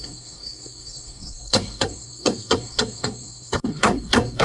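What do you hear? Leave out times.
Hand tool striking bamboo.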